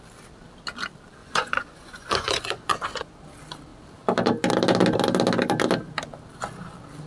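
Plastic toy kitchen pieces handled and set down: a few separate clicks and knocks, then, about four seconds in, a loud second and a half of rapid plastic clattering as a small toy cooktop is handled.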